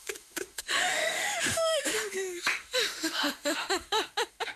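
People laughing in short, quick bursts with breathy gasps between them, out of breath after singing and dancing.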